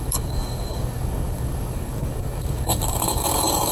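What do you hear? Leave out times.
Handling sounds of a block of floral foam and a small wooden crate on a cutting mat.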